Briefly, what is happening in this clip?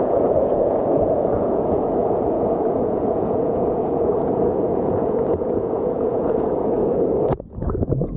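Waterfall rushing over rocks, a steady loud wash of water noise.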